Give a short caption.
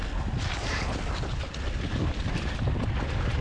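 Wind buffeting a helmet-mounted camera microphone in a continuous low rumble, mixed with scattered knocks and rattles, as from a mountain bike on a dirt trail.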